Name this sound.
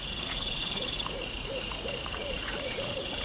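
insects and wild boar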